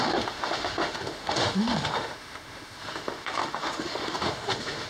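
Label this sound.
footsteps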